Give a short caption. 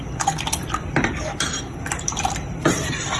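Oil heating on a cast iron griddle, giving scattered, irregular pops and ticks.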